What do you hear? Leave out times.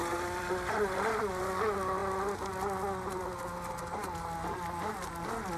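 Electric motor of an RC Snapper model speedboat running at speed: a steady buzzing whine that wavers in pitch now and then.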